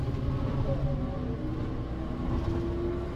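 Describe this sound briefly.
Mercedes-Benz O405 city bus heard from inside the cabin over a wheel arch.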